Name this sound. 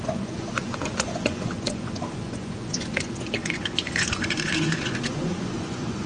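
pouring liquid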